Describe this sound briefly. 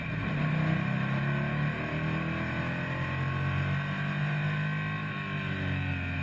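Stock car engine heard from inside the cockpit while racing on an oval.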